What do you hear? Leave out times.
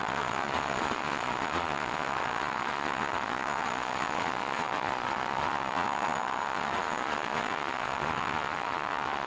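Korean Air Airbus A380's four turbofan engines running at taxi power: a steady, loud jet roar.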